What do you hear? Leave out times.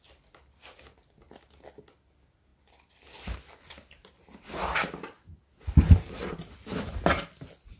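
A cat shifting about in a cardboard box: irregular scrapes and rustles of its fur and paws against the cardboard, coming in short bursts with brief pauses.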